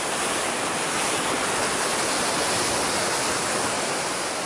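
Sea surf breaking and washing over coastal rocks: a steady, loud rush of white water that swells a little midway.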